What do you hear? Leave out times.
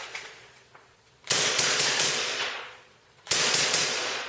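KWA MP7A1 gas blowback airsoft submachine gun firing on semi-automatic.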